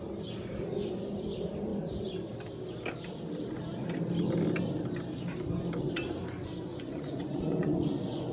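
Birds singing over a steady low vehicle rumble that swells twice, with a few sharp clicks from hands working on parts in a car's engine bay.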